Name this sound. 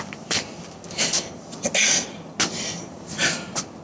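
jump rope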